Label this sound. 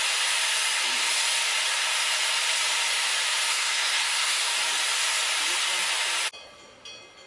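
steam locomotive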